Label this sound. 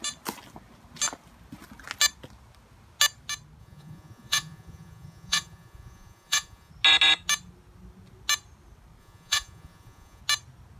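countdown timer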